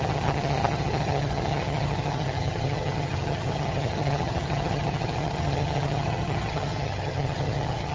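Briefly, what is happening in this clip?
Harley-Davidson touring motorcycle's V-twin engine running steadily at low speed, heard from the bike itself.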